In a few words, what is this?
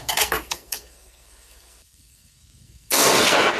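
rifle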